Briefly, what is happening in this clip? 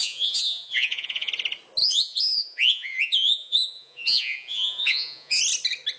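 Oriental magpie robin singing: a fast, varied string of whistled phrases and chirps, many sliding up or down in pitch, going on with only brief gaps.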